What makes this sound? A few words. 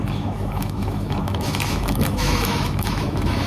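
food packaging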